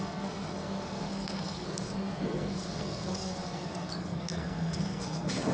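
Automatic laminated glass cutting machine running: a steady low hum, two sharp clicks about three seconds apart, and a few short hisses near the end.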